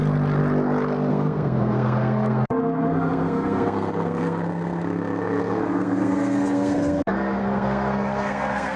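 Mercedes-Benz SLS AMG GT3's naturally aspirated 6.2-litre V8 race engine running hard at high revs as the car goes by on track. The note drops abruptly about one and a half seconds in and glides down near the end, and the sound breaks with sudden cuts about two and a half and seven seconds in.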